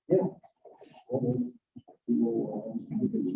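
Muffled, indistinct voices from the meeting room, low-pitched and cutting in and out in short stretches, with a longer stretch near the end.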